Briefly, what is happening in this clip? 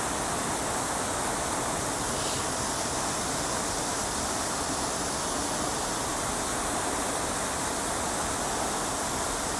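Lincoln Center's Revson Fountain, its rows of water jets splashing back into the basin: a steady rush of falling water.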